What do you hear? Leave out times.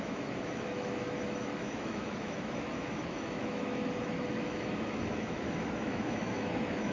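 Steady outdoor background noise: an even rushing hum with a constant mid-pitched tone running through it, with no distinct events.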